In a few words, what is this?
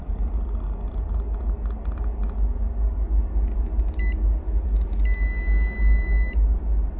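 multimeter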